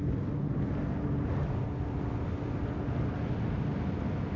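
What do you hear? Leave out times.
Jet ski engine running at speed with water rushing past the hull.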